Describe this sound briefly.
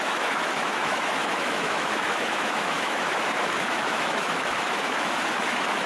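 Steady rush of a shallow, rocky river running over stones in rapids.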